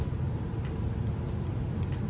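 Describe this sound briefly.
A steady low rumble, with faint, irregular soft ticks of a paintbrush dabbing and stroking acrylic paint along the edge of a small stretched canvas.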